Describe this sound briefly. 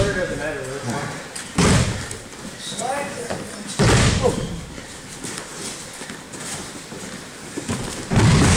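Judoka being thrown and breakfalling onto the tatami mats.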